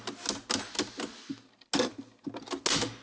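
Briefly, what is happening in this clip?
Old-fashioned manual typewriter played as a percussion instrument.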